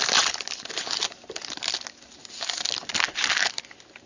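Trading-card pack wrapper crinkling and tearing as gloved hands rip it open, in two spells of loud crinkling: one at the start and another about two and a half seconds in.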